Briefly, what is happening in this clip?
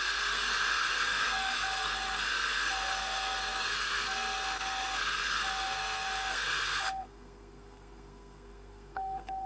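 Morse code beeping: a single steady tone keyed in dots and dashes over a loud static hiss.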